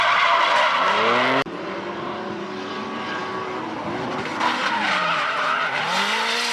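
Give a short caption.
Several drift cars sliding in a group, engines revving hard and rising and falling in pitch with the throttle over a steady hiss of tire squeal.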